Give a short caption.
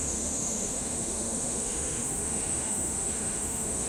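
A steady, high-pitched insect chorus over a continuous low rumble from a taxiing Airbus A380's Rolls-Royce Trent 970 engines at idle.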